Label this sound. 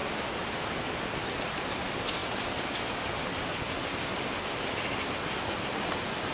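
insect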